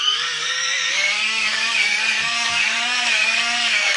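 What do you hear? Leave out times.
Electric pepper mill grinding peppercorns.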